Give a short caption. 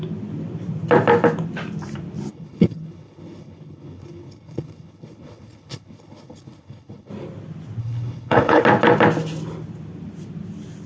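A paintbrush rattling quickly against a hard container, in two short bursts.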